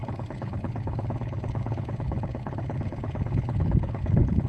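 Boat engine running steadily at low trolling speed, with a couple of louder low thumps near the end.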